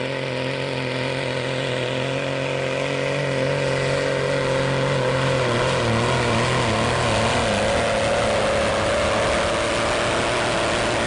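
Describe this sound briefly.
Limited pro stock semi truck's diesel engine pulling under full load.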